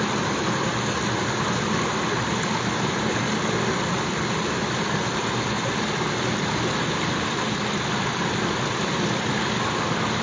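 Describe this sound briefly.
Fountain water splashing steadily down over rocks into its pool, an even rushing noise.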